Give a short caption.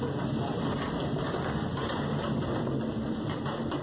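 Footsteps on a wooden floor and knocks from handling the phone, as the person filming walks quickly, over a steady low mechanical hum.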